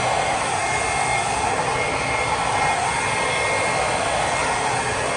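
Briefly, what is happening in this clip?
Handheld hair dryer running steadily, a full even hiss with a thin high whine in it, blowing wet acrylic paint out across a canvas in a Dutch pour blowout.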